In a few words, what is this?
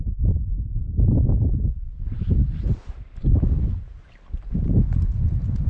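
footsteps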